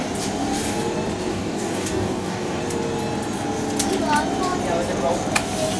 taking the midtown bus from the station, two stops, a little child is talking